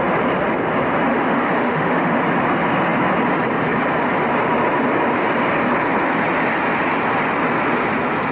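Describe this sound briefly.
Zillertalbahn diesel railcar running along the narrow-gauge line, a steady loud rumble of engine and wheels on rail heard from on board.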